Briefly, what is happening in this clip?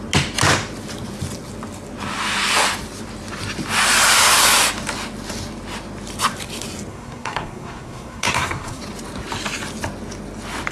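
Bottom-cover clips of an ASUS ROG Strix G18 laptop popping loose as a thin plastic pry tool is worked along the seam. Scattered sharp clicks, with a few short scraping swishes of plastic on plastic.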